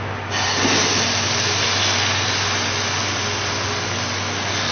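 Grated apples sizzling in a hot kadhai: a steady hiss that sets in about half a second in.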